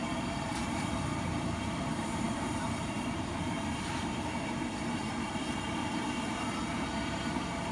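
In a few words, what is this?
gas burner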